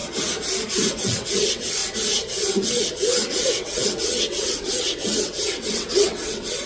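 Acetone-soaked cotton wool rubbed back and forth over the printed legend on a diamond-painting canvas, wiping the ink off; a faint, rhythmic scrubbing of about three strokes a second.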